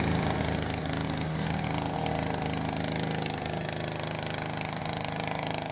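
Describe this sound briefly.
Solarcleano F1 solar-panel cleaning robot running, its rotating roller brush sweeping across the panels over a steady motor hum, the pitch drifting slowly up and down.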